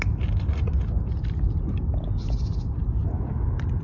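Metal screw cap of a green glass bottle of Chungha rice wine twisted open: its seal breaks with one sharp click, followed by a few faint small clicks and rustles over a low steady rumble.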